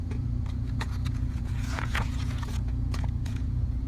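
A picture book's paper page being turned: faint rustling with scattered light clicks, the rustle strongest about two seconds in, over a steady low hum.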